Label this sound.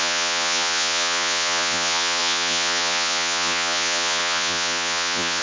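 waterfall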